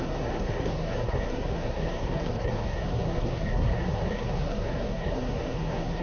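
Alco RS-8 diesel locomotive hauling a ballast train past: a steady, loud rumble of the engine and wheels on the rails.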